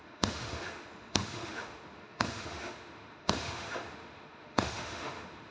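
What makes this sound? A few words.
fireworks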